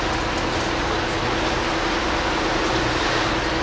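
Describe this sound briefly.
Kuo-Kuang MCI 96A3 coach idling while stopped in traffic, heard inside the cabin: a steady low drone with a constant hum tone.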